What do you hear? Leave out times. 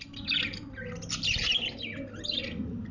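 A flock of budgerigars chattering and chirping together, a dense fast warble that comes in bouts with brief lulls between them.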